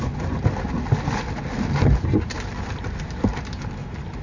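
Items being handled inside a cardboard shipping box: light knocks and rustles of plastic-wrapped packaging, with one louder thump about two seconds in.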